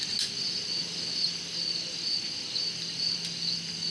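Crickets chirping steadily, with two sharp clicks about half a second apart at the start.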